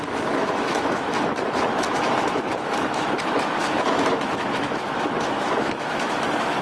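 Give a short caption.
Steady road noise from a moving vehicle, mixed with the clatter of two trotting harness horses' hooves and sulkies close behind.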